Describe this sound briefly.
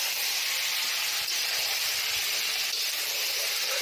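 Fish pieces sizzling as they fry in hot oil in a steel kadhai, with a steady hiss. The metal spatula clicks and scrapes against the pan a few times as the pieces are stirred.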